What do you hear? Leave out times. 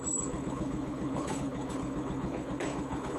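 An engine idling steadily with a low, even hum, with a few sharp clicks over it.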